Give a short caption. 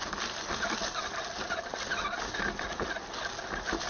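Redcat Gen7 radio-controlled scale crawler driving over rocky ground: a steady run of small, irregular crunches and clicks from its tyres and drivetrain working over stones.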